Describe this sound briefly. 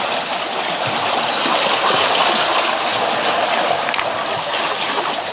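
Black Sea water washing and trickling over rocks in the shallows, with scattered sharp splashes.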